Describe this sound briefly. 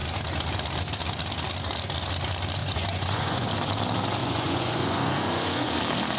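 Drag-race car engines running at the starting line, staged for a launch.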